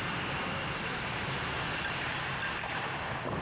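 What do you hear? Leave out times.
Steady rushing noise of a hockey practice on an ice rink, with skate blades scraping the ice.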